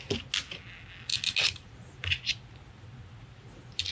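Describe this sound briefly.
Small airgun barrel-clamp parts being handled and fitted by hand.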